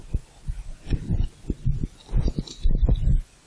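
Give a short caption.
Typing on a computer keyboard.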